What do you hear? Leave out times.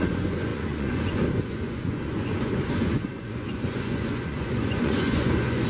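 Freight train cars rolling past at speed: a steady rumble and clatter of steel wheels on rail from a covered hopper and a string of tank cars.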